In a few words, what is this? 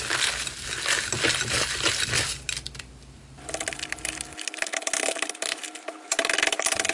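slime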